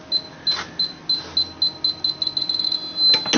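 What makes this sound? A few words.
heat press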